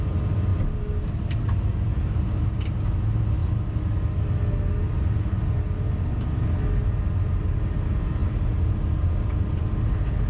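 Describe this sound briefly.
Diesel engine of a 2018 Volvo EC220E 25-tonne excavator running steadily, heard inside the cab while its hydraulics work a paver-laying grab. A few sharp clicks and knocks come through.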